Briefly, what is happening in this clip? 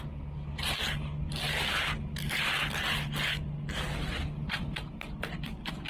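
Steel hand edger scraping along the edge of fresh, stiff concrete against the form.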